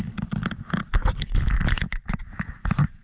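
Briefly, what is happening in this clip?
Kayak paddling: the paddle splashes in the water and knocks against the boat in irregular clusters, over a low rumble.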